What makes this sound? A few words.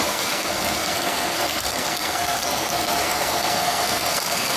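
noise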